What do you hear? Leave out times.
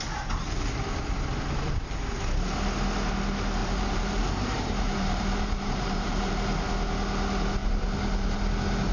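Large diesel forklift engine running steadily.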